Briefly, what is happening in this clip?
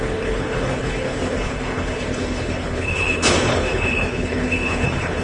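Skid steer loader's engine running steadily as it moves the garden tractor onto the shop floor.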